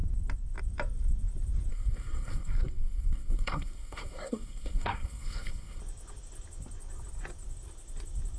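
Scattered metal clicks and clinks as hand tools and small chainsaw parts are picked up and handled, over a steady low rumble of wind on the microphone.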